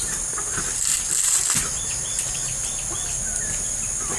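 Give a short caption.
Dry coconut husk being torn apart by hand.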